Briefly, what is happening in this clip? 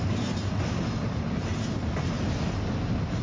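Freight train of empty container flat wagons rolling past at steady speed: a continuous low rumble of wheels on rail, with scattered clicks from the wheels over the track.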